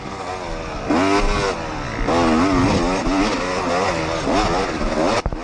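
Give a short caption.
Yamaha YZ250 two-stroke dirt bike engine revving up and down continuously as the rider works the throttle along a woods trail, heard from the rider's own bike with wind noise.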